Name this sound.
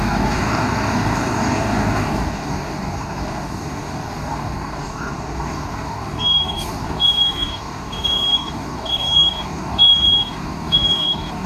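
box truck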